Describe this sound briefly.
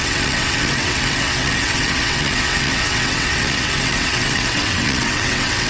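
Pressure washer running with its water jet hissing onto the block paving: a steady engine-like throb under a loud spray hiss.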